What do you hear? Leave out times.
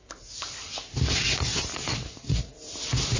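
Handling noise from a handheld phone.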